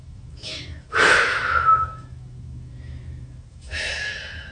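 A woman breathing out audibly while holding a deep hip stretch: two long breaths, one about a second in and another near the end.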